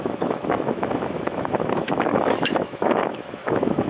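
Gusty wind buffeting the microphone: a rushing noise broken by irregular crackles.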